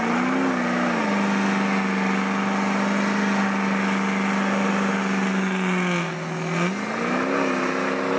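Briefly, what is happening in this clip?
Ford 6.0L Power Stroke V8 turbodiesel in a burnout, rear tyres spinning in a cloud of smoke. It starts low and quiet.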